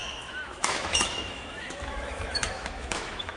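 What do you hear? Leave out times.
Badminton rally in an echoing sports hall: rackets hitting the shuttlecock in sharp cracks at irregular intervals, with sneakers squeaking and thudding on the wooden court floor.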